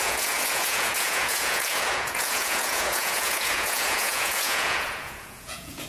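Audience applauding, a dense spell of clapping that dies away about four and a half seconds in.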